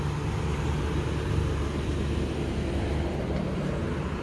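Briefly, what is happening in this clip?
Close road traffic: the low, steady engine sound of a city bus and tractor-trailer trucks, with cars going by several times.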